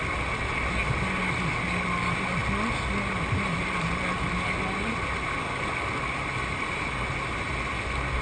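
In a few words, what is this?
rushing water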